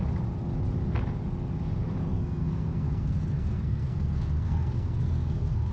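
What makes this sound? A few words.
boat engine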